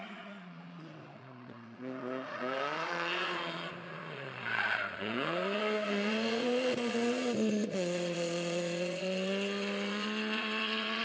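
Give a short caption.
Rally car engines on a special stage. An engine revs and changes gear further off.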